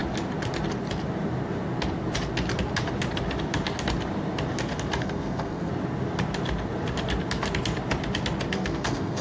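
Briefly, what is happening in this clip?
Typing on a computer keyboard.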